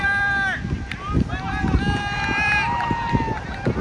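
Players' voices shouting long, drawn-out calls across the field, several in a row, with wind buffeting the microphone as a low, uneven rumble.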